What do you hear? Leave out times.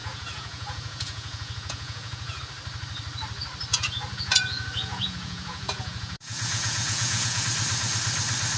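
A small engine running steadily, a low hum with a fast even pulse, with scattered light clicks and knocks over it.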